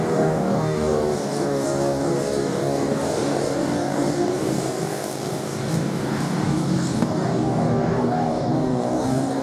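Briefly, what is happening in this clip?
Several racing motorcycle engines running together, each one's pitch rising and falling as the riders open and close the throttle through a bend.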